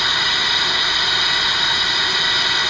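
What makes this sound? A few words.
hiss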